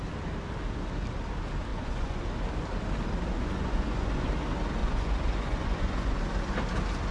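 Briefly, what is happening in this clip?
Road traffic on a city street: a steady hum of cars and trucks going by.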